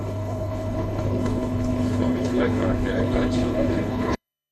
Soundscapes > Urban
Berlin - Metro piep
I recorded this while visiting Berlin in 2022 on a Zoom field recorder.
berlin, public-transport, fieldrecorder, germany, traveling